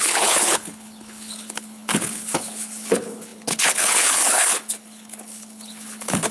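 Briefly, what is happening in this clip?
Shovel hand-mixing wet cement in a steel wheelbarrow: irregular scrapes of the blade through the gritty mix and across the metal tray.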